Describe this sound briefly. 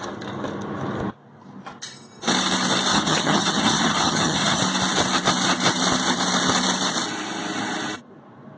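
Electric mixer grinder running, grinding crisp wheat roti pieces into a coarse powder.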